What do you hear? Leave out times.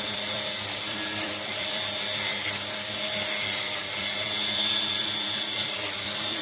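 Tool post grinder driven by a 775 DC hobby motor through a belt, its thin abrasive wheel grinding into induction-hardened steel turning in the lathe: a steady motor whine with the hiss of the wheel on the steel.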